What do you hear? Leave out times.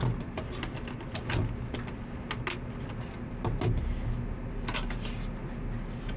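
Hands handling a cardboard hobby box and plastic-cased trading cards.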